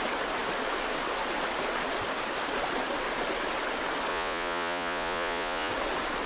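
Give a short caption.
A small rocky mountain creek running and splashing over mossy stones in little cascades, a steady rush of water.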